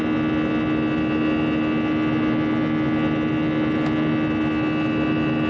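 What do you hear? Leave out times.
Airbus A320's jet engines running at climb power, heard inside the cabin: a loud, constant low hum with several steady whining tones above it, over a rush of airflow noise.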